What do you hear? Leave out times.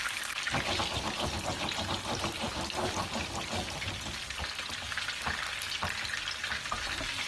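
Breaded fish fingers shallow-frying in hot oil in a nonstick pan: a loud, dense crackling sizzle of bubbling oil.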